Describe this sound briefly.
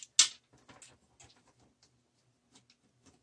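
See-through side panel of a desktop PC case being taken off by hand: scattered clicks and taps as the panel and its fastenings are worked.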